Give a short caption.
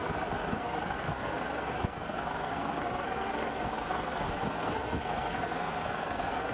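Steady industrial machinery hum and noise of a large shipbuilding hall, with a faint steady drone and scattered faint knocks and clanks.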